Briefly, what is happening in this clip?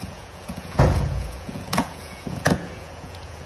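Packing tape on a cardboard box being slit and torn, with the flaps pulled open.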